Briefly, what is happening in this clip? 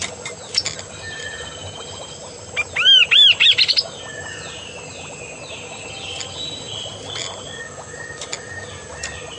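Chestnut-capped babbler (kaso-kaso) singing.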